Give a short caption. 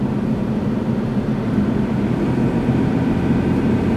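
Car engine running steadily while driving.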